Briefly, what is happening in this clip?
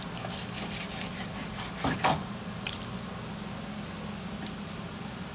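Kitchen knife cutting raw pork on a wooden cutting board: wet squishing and small clicks as the blade works through the meat.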